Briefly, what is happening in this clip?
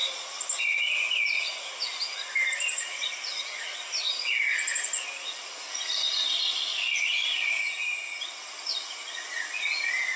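Many small birds chirping and calling in quick, irregular short notes over a steady background hiss.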